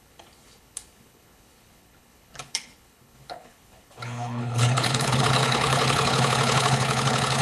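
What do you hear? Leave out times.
A few faint clicks of fabric being handled.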